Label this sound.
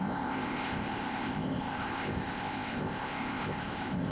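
snowblower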